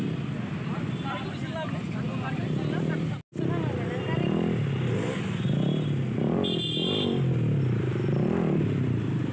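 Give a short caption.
Motorcycle engines running in slow, crowded traffic, with people's voices around them.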